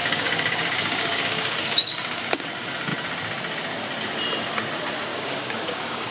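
A steady engine-like rumble mixed with hiss. A single sharp click comes about two and a half seconds in.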